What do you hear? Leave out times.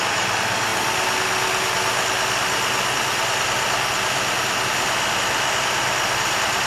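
Bucket truck's engine running steadily, a constant hum that keeps the aerial lift's hydraulics powered.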